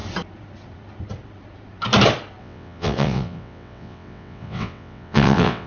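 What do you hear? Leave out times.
Scattered knocks and clunks of kitchen utensils and cookware being handled and set down, about a dozen separate strikes.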